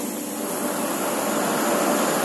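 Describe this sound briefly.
Big bag filling machinery running.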